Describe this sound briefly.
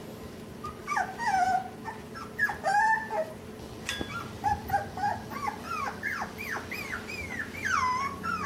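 Miniature American Shepherd puppies at play, giving a run of short, high-pitched yips and whines that rise and fall in pitch.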